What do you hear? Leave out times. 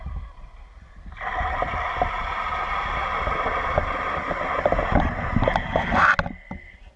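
Muffled water and boat noise picked up by a GoPro in its waterproof housing as it goes down into the water.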